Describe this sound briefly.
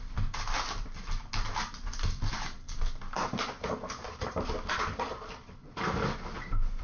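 Plastic wrap and foil card-pack wrappers crinkling and tearing as a sealed hockey card box is opened and its packs are ripped open: irregular crackling throughout.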